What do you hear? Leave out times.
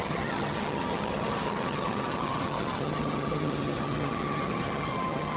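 Steady rush of wind and sea water from the deck of a moving ship, with a low steady hum underneath.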